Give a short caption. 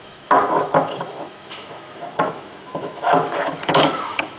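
Handling noise.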